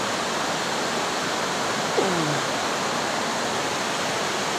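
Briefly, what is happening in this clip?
Steady rush of river water pouring over a dam's spillway.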